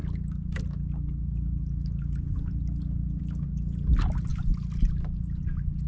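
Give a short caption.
Water sloshing and trickling with scattered small clicks and knocks over a steady low hum.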